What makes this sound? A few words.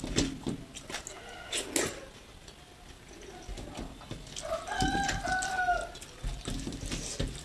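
rooster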